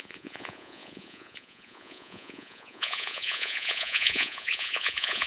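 Water running from a pipe and splashing into a plastic basin as vegetables are rubbed clean under it, starting suddenly about two and a half seconds in. Before that, only faint scattered clicks and knocks.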